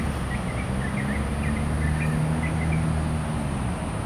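Steady road-traffic rumble with a low engine hum that shifts in pitch as vehicles pass. A run of short, high chirps sounds over it for the first three seconds or so.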